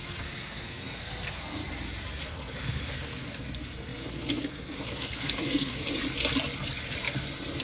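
Kitchen sink tap running while shampoo is rinsed out of hair, water splashing irregularly through the hair into the basin.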